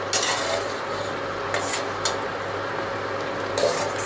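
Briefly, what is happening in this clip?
A ladle knocking and scraping against a stainless steel pot of simmering coconut-milk dessert while it is stirred: a few short, scattered clatters over a steady faint hum.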